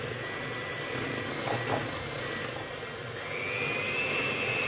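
Electric hand mixer running, its twin beaters whipping egg yolks with sugar in a plate. The motor's whine rises in pitch and gets louder about three seconds in, with a few faint clicks.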